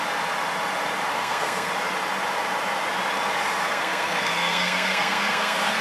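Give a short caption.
Steady background hiss of city traffic.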